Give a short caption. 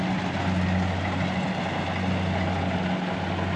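Kubota DC68G Harvest King combine harvester running as it cuts ripe rice.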